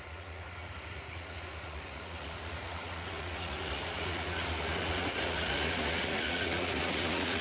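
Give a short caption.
MÁV M62 diesel locomotive's two-stroke V12 engine running under load as it pulls a freight train past.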